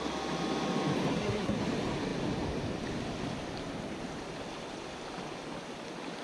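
Sea surf washing against shoreline rocks: a steady rush that swells about half a second in and then eases off a little.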